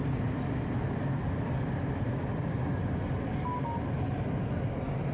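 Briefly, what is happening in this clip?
Steady running noise of a metro train heard from inside the car in a tunnel: the wheels rumbling on the rails with the car's hum.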